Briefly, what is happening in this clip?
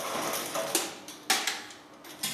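Metal clanking and rattling as an electric chain hoist is handled and hooked onto a gantry's beam trolley: a string of sharp knocks.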